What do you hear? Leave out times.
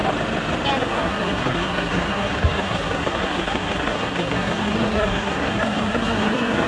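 Pickup truck engines idling close by, a steady hum under background voices.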